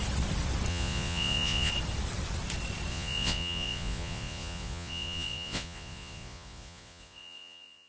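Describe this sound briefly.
Crickets chirring at night: a fast, high pulsed trill.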